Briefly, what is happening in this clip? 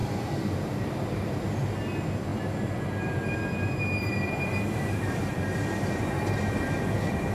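Train running on the rails.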